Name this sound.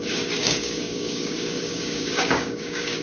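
knock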